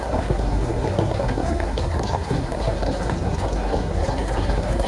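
Mutton curry gravy simmering in a degchi on the stove: a steady bubbling with many small scattered pops.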